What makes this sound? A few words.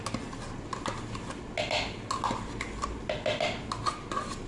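yogurt pot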